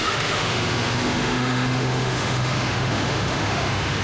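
A motor vehicle's engine running close by as it passes, with a low drone whose pitch shifts over a few seconds.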